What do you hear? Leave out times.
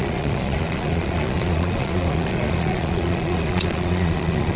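Outdoor street ambience: a steady low engine hum.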